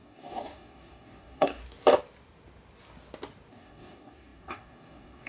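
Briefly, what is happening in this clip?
Table-side eating sounds.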